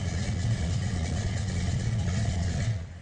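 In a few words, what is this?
car engine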